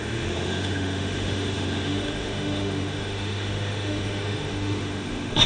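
Distant ATV engine running steadily as the machine drives through a shallow river, a faint low hum that rises a little in pitch in the first second and then holds. Near the end a man's voice starts up close.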